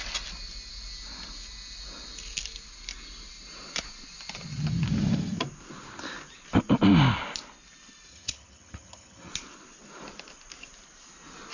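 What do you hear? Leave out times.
Dry twigs and dried palm leaves being handled and laid into a fire pit: scattered sharp clicks and snaps with short spells of rustling.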